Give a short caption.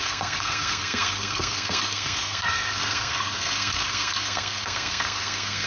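Celery, pineapple and mushrooms sizzling in a stainless steel frying pan while a wooden spatula stirs and scrapes them. Several times the spatula knocks against the pan, making it ring briefly.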